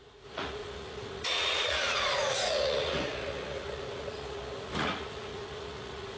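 Miter saw cutting a piece of pine: a sudden loud cut about a second in, then the blade's whine falling steadily as it winds down. A steady machine hum runs underneath and stops abruptly near the end.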